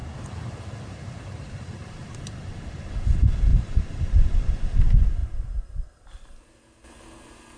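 Low, uneven rumble of a 2015 Ram 1500's HVAC blower fan running on low behind the opened dashboard, loudest midway. Near the end it gives way to a faint steady hum of a small electric motor, a blend door actuator running.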